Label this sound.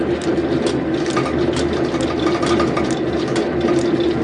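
metal lathe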